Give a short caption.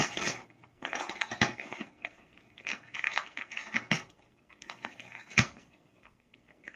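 A small dog ripping and crinkling shiny wrapping paper off a round gift: irregular bursts of paper rustling and tearing, broken by short pauses and a few sharp snaps.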